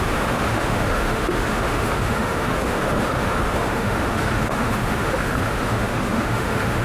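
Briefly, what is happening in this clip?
Steady rain-like hiss with scattered faint ticks like drops, as from an ambient rain recording.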